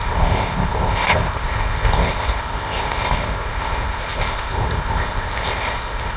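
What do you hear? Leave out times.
Kayak paddles dipping and splashing in river water, over a steady low rumble, with a few sharp clicks.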